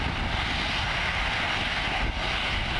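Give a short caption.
Boeing 737-500 airliner's CFM56-3 turbofan engines running steadily at low taxi thrust as the jet taxis and lines up on the runway: an even jet rush with a low rumble, no spool-up.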